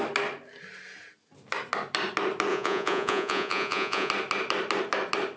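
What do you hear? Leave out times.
Steel chisel being tapped rapidly to chop a small mortise into a hardwood leg, in three runs of fast, even strikes with a slight ring, separated by short pauses.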